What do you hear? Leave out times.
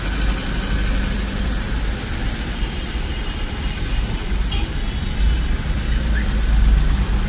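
Car driving in city traffic, heard from inside the cabin: a steady low rumble of engine and road.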